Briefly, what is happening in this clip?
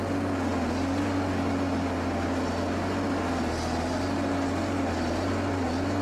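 Rottne H20 harvester's 254-hp diesel engine running under load with hydraulic whine, its pitch wavering as the head feeds and processes a stem.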